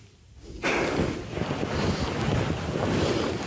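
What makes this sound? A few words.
bedding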